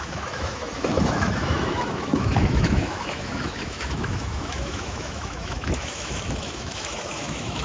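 Wind buffeting the microphone in uneven gusts over the wash of sea water around a boat.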